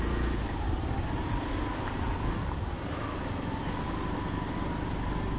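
A motor vehicle running: a steady low rumble with a faint wavering whine above it.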